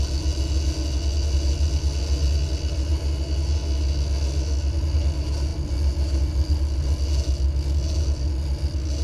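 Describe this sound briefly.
Fishing boat's engine running steadily while underway: an even, low drone with a steady high whine above it.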